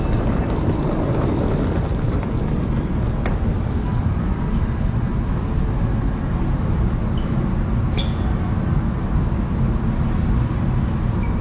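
Steady low rumble of airport terminal background noise, with a faint steady hum and a few small clicks.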